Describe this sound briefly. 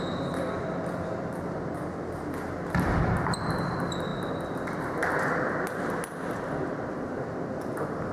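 Table tennis ball clicking back and forth between the rackets and the table in short rallies, each bounce with a bright little ping. The rallies come in several bursts separated by pauses, over a steady hubbub of the sports hall.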